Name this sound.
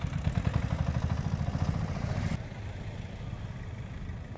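three-wheeler engine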